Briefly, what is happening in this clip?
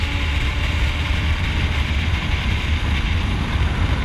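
A sport motorcycle at steady highway cruising speed: constant wind rush buffeting the bike-mounted microphone, with the engine's drone underneath, its pitch drifting only slightly.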